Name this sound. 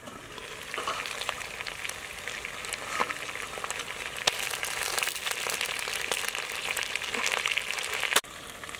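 sizzling food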